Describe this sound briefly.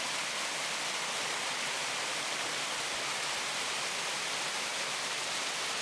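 Small river waterfall rushing steadily over rock ledges into a pool, a constant even hiss of falling water.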